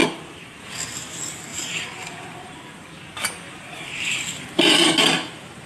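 Steel kitchenware clinking and clattering: two light clinks at the start, a single clink a little past halfway, and a louder flurry of clatter about four and a half seconds in.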